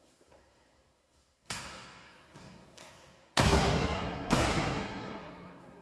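Heavy thumps or slams ringing out with a long echo in a large hard-floored hall. A strong one comes about one and a half seconds in, followed by two lighter knocks and then the two loudest hits about a second apart.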